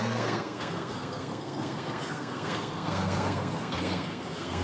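Steady mechanical din of a machine shop, a low engine-like hum under a hiss, with the hum swelling near the end and a few faint metallic knocks.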